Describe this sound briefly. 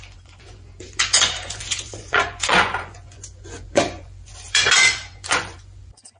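Kitchen containers and spice packets being handled.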